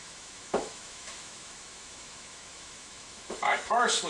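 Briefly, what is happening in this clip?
Spice jars clicking against one another and the kitchen counter as they are picked through, with one sharper knock of a jar set down, over low room tone.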